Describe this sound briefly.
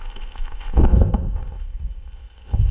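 Muffled underwater noise through an action camera's housing: low rumbling and sloshing of water as a freediver swims up toward the surface.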